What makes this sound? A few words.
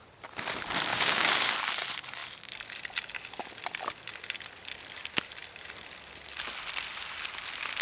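paper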